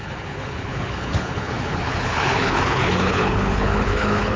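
Street traffic with a vehicle passing close by: its engine and tyre noise swells to a peak about two and a half seconds in and then fades. A short click comes about a second in.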